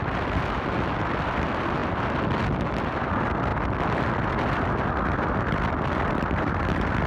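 Steady, strong wind buffeting the phone's microphone on the open deck of a moving ferry, with a low rumble under it.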